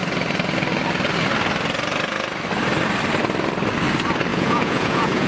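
Steady, loud engine noise with rapid pulsing, with voices mixed in.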